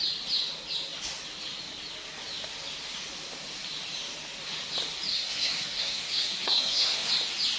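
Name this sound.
animal call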